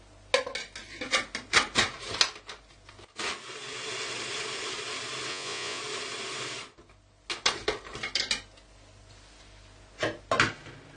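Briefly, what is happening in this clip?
A spoon clinks against the bowl.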